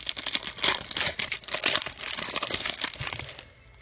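Pokémon TCG Fates Collide booster pack wrapper being torn open by hand: a dense run of crinkling and crackling that dies away near the end.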